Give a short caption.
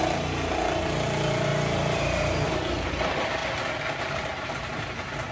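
Electric food processor motor running steadily while carrots are pushed down its feed chute and chopped.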